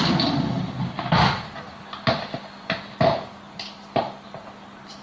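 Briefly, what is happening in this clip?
Kitchen handling sounds: scattered taps, knocks and short scrapes as a bowl of risen yeast dough is scraped out onto a floured board and the dough is handled.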